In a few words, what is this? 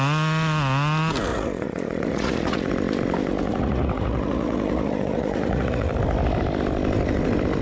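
chainsaw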